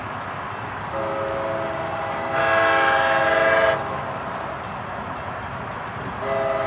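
Approaching train's locomotive air horn sounding a chord of several notes: one long blast starting about a second in and lasting about three seconds, then a second blast beginning near the end.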